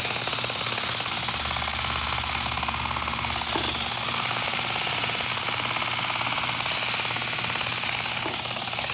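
Sandpaper held against the spinning shaft of a 1955–56 Fedders air conditioner's General Electric fan motor: a steady, loud hiss with the motor's low hum underneath. It is the shaft being polished clean of surface rust.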